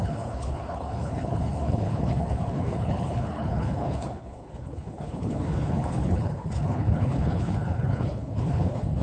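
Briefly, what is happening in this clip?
A vehicle driving along a road, with steady engine and road rumble that swells and dips.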